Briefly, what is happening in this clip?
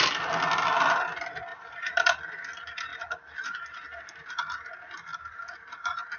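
Two plastic marbles rolling through a clear plastic marble-run track.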